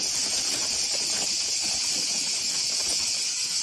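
Steady, shrill chorus of cicadas, with faint scattered pattering underneath.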